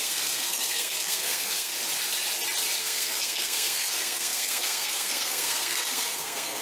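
Water running steadily into a bathtub, a continuous even rush.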